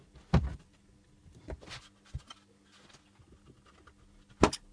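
A few light knocks and taps of wooden box parts and a plastic glue bottle handled on a workbench while pine boards are glued together. A sharper double knock comes near the end.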